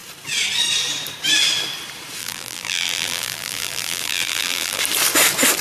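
Baby macaque giving high-pitched cries, three of them about a second apart, each bending in pitch. Near the end, crackling of dry leaves under a walking monkey, with a sharp click at the very end.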